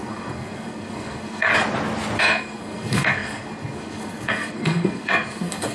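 Kitchen clatter as food is prepared by hand: a knife and dishes knocking and clicking on a wooden surface, about half a dozen sharp, irregular knocks starting about one and a half seconds in.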